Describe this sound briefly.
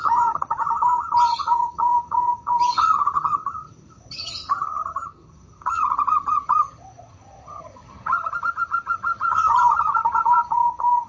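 Zebra dove (local perkutut) singing phrase after phrase: a quick stuttering run of higher notes that drops into a few lower coos.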